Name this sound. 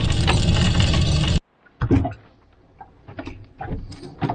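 refrigerator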